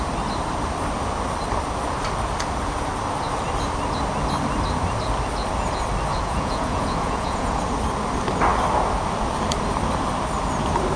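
Outdoor ambience: a steady low rush with a regular run of faint high ticks, two to three a second, and a single brief knock about eight and a half seconds in.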